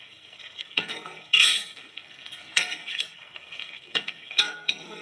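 A metal spoon scraping and clattering against a pan as chopped vegetables are stirred, in about five separate strokes, the loudest about one and a half seconds in. A faint sizzle from the hot pan runs underneath.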